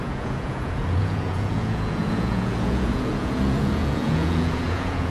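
Steady traffic noise from a busy city road, with the low hum of passing vehicle engines swelling around the middle and again near the end.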